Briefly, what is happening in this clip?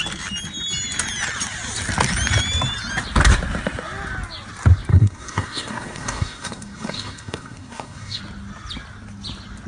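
A door being opened with some squeaking.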